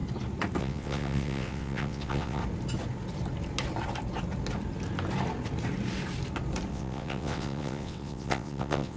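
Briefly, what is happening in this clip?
A spatula stirring and scraping chicken pieces through a thick, creamy gravy in a nonstick frying pan, with many small clicks and taps of the utensil against the pan over a low steady hum.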